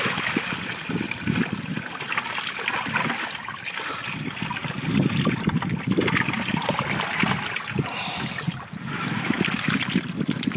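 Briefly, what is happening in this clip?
Water pouring and splashing out of a tipped plastic bucket onto wet sand, swelling a few times as the bucket is emptied of its catch.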